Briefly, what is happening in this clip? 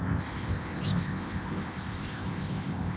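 Steady low outdoor rumble.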